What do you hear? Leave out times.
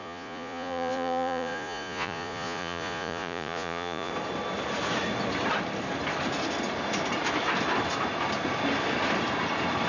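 A freight train passing at close range.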